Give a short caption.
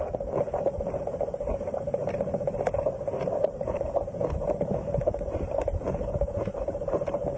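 Underwater ambience picked up by a submerged camera: a steady hum with low rumble and a constant crackle of small clicks.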